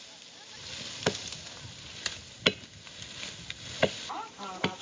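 Hand tool strikes in dry maize stalks: about five sharp chops at uneven intervals over a steady hiss. A few short high chirps come in near the end.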